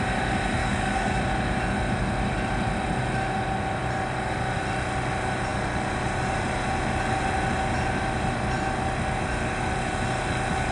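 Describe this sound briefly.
Illinois Central Gulf GP8 diesel locomotive's engine running with a steady drone and hum as the locomotive slowly approaches.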